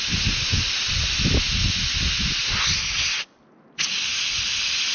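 Air hissing steadily out of a 37-inch off-road tire's valve stem with the valve core removed, as the tire is aired down from about 22 psi toward 16 psi for the trail. The hiss cuts out for about half a second a little past halfway, then resumes.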